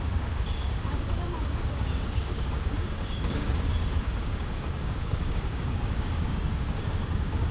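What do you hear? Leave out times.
Congested city traffic heard from a motorcycle: a steady low rumble of engines.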